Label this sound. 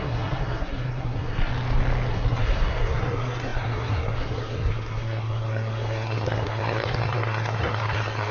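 propeller aircraft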